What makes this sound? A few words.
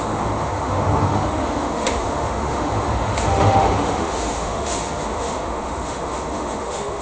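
paintbrush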